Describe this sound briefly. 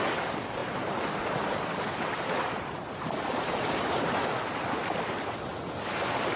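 Sea surf breaking on a sandy beach.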